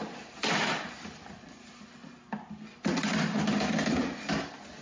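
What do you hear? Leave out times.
Packing tape on a cardboard shipping box being slit with a knife and the cardboard flaps pulled open: a series of separate scraping and tearing noises.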